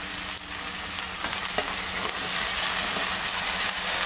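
Fresh curry leaves and ginger-garlic masala paste sizzling in hot oil in a kadhai, stirred with a steel ladle. The sizzling grows a little louder about halfway through.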